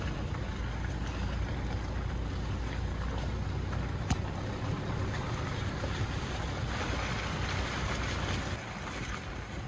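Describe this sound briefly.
Car driving along a forest road: a steady low rumble of engine and tyre noise with wind hiss.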